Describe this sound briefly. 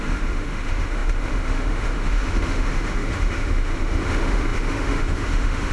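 Motorcycle engine running steadily at cruising speed, heard from a helmet-mounted camera, with heavy wind rumble on the microphone.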